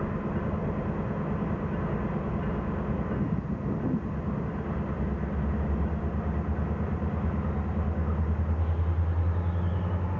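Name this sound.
diesel locomotive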